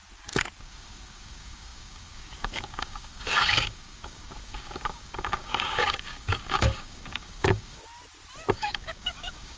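Handling noise from a hand-held action camera being moved about: rubbing and rustling, with a few sharp knocks on the housing, the loudest two in the second half.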